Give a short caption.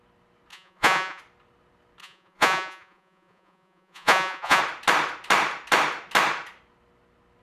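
Gamo GP-20 CO2 BB air pistol firing.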